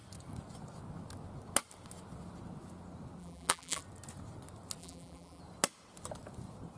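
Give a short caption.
Cold Steel Special Forces shovel's steel blade chopping into a standing sapling.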